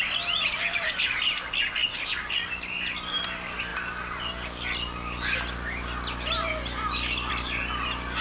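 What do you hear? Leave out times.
Many small birds chirping continuously in a dense chorus.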